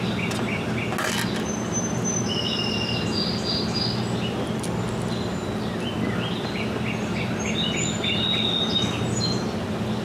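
Small birds chirping on and off in the background over faint outdoor noise. Two sharp clicks, one at the very start and one about a second in, come from small metal parts being handled.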